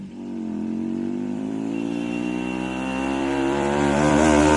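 KTM 390 single-cylinder motorcycle with a loud exhaust approaching at speed, its engine note growing steadily louder as it nears for a fly-by.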